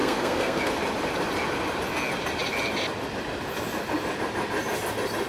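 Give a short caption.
Freight cars rolling past close by: a steady roar of steel wheels on rail with clickety-clack over the rail joints.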